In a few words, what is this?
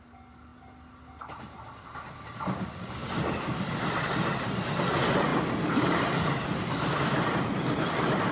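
train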